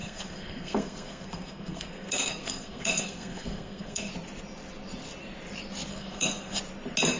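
Hands kneading oiled beetroot dough in a clear patterned bowl, with about seven sharp, irregular clinks as the bowl and the bangles on the wrists knock together.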